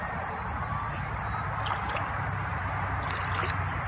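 Small splashes at the lake surface, a brief one about two seconds in and a longer one past three seconds, as a small hooked fish is reeled in, over a steady background hiss.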